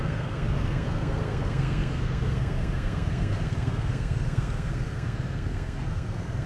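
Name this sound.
traffic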